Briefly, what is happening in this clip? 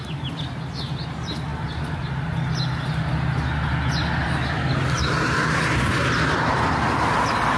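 Street ambience: small birds chirping over a steady low traffic hum.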